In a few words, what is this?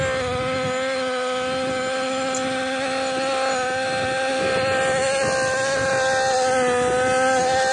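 brushcutter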